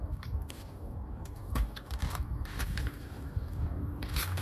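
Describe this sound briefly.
Footsteps in snow, a handful of irregular steps.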